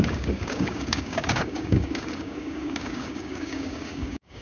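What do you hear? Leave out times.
Scattered knocks and thumps of freshly harvested tilapia and plastic baskets being handled, over a steady low drone.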